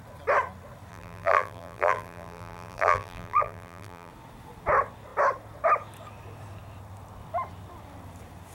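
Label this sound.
dog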